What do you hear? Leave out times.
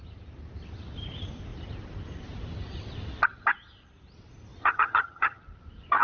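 Wild turkey calling.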